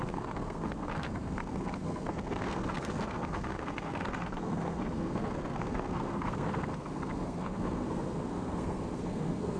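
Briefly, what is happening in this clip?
Motorcycle running steadily at road speed, heard from the rider's seat with wind noise on the microphone.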